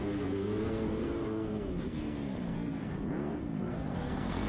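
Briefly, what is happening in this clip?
Motocross dirt bike engine heard from on board while riding the track, its pitch rising and falling repeatedly as the throttle is opened and closed through the bumps and corners, over a rough rushing noise.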